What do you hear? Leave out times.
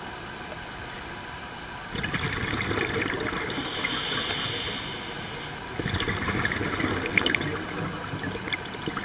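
A scuba diver's regulator breathing, heard underwater. There are about three breath cycles, each a short hiss as air is drawn through the regulator and a longer crackling rush of exhaled bubbles.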